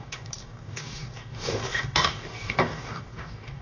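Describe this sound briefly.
Metal fork clinking and scraping on a ceramic dinner plate, with scattered small clicks of eating.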